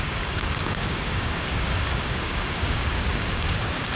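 Steady rain with rainwater running over a cobblestone gutter, an even hiss, with one sharp tick about a second in.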